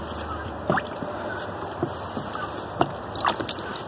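Water sloshing in a bucket, with a few light splashes and drips, as a deer skull is dipped through a film of spray paint floating on the surface.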